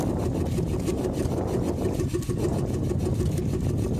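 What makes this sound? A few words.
boat engine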